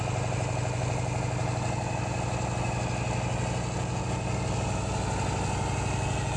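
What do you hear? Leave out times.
Engine of a sand-dredging boat running steadily at a constant pitch as it drives the pump that sucks sand and water from the pit.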